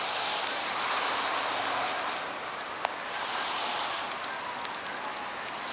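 Steady rushing hiss of water from a tidal bore's breaking front moving up the river, swelling and easing slightly, with a few sharp clicks scattered through it.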